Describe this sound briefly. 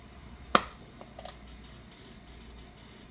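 Scattered light clicks and knocks as seasoning containers are handled at the stove.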